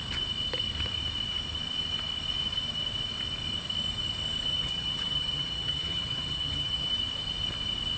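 Cicadas droning in tropical rainforest: one steady high-pitched whine with fainter higher tones above it, over a low rumble.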